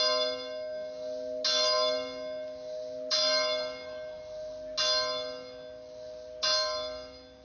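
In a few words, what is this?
church bell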